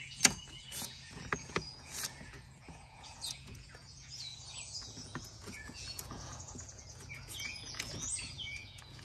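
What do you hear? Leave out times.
Irregular clicks, taps and knocks of a plastic door trim panel being pressed and clipped back onto a Toyota Tacoma's door, with birds chirping faintly in the background.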